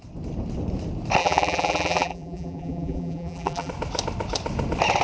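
Airsoft electric rifles firing on full auto: a rapid burst of about a second, fainter fast fire after it, and another short burst near the end.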